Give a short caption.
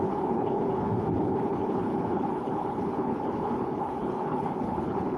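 Thunderstorm: steady rain with rolling thunder.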